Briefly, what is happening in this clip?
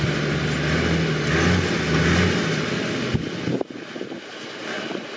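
Landini Legend 130 tractor engine running as it pulls a Claas Variant 280 round baler through straw.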